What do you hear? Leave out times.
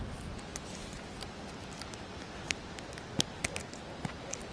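Irregular small sharp clicks and ticks over a steady outdoor background hiss.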